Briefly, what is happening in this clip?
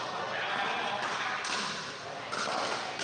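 Pickleball paddles striking a hard plastic pickleball during rallies.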